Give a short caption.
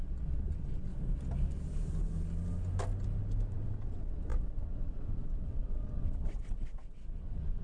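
Porsche sports car being driven.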